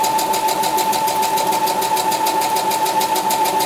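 Brother XR1300 computerized sewing machine running steadily while stitching a seam. Its motor whines at one steady pitch under a rapid, even rhythm of needle strokes.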